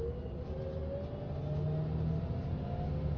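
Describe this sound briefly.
Scania Lahti Scala L94UB city bus heard from inside the cabin, its nine-litre five-cylinder diesel and ZF Ecomat automatic gearbox pulling away from a stop.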